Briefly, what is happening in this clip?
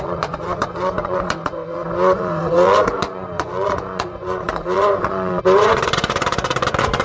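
Ford Focus RS's turbocharged four-cylinder engine revved over and over in quick blips, the pitch climbing and dropping each time.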